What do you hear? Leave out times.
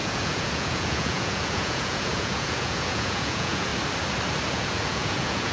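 Wide curtain waterfall pouring into its plunge pool: a steady, even rush of falling water.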